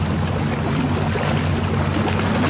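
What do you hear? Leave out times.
Steady low background ambience: a constant low hum with a soft hiss spread over it and a few faint, short high tones.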